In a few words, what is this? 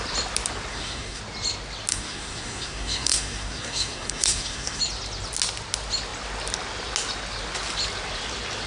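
twigs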